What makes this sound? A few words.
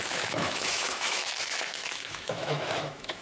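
plastic wrap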